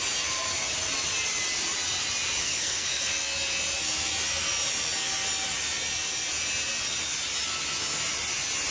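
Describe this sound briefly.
WEN CT1065 6.5-inch, 10-amp plunge-cut track saw starting up and cutting through a wooden board as it is pushed along its guide rail.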